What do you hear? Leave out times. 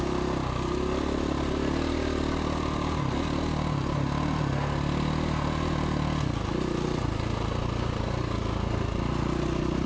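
2017 KTM 350 EXC-F's single-cylinder four-stroke engine running continuously while the bike is ridden over a rocky dirt trail, its pitch rising and falling as the throttle is worked.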